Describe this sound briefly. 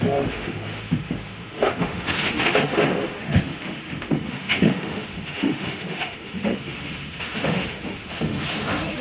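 Indistinct chatter of several people talking in nearby rooms, with a few short knocks and clicks of handling here and there.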